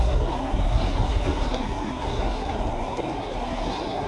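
River current running fast over riffles, a steady watery rush. A deeper rumble under it eases off about halfway through.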